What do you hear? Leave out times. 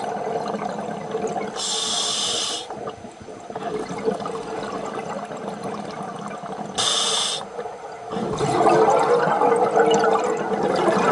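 Scuba diver breathing through a regulator underwater.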